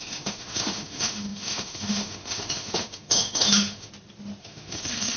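Wire whisk stirring a thick atta-and-semolina batter in a glass bowl: irregular light ticks and scrapes of the metal wires against the glass, a few louder strokes near the middle.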